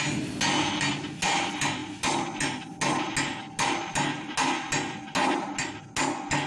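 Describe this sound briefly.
Sharp metal clangs of hammer blows on welded steel shear studs, bending them over in a 90-degree bend test of the stud welds.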